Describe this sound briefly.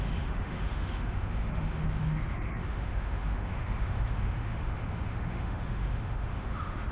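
Outdoor birds chirping and calling in short scattered notes, over a steady low rumble.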